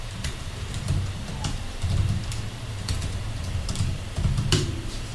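Typing on a computer keyboard: scattered faint keystrokes, with two sharper key presses near the end, over a steady low hum.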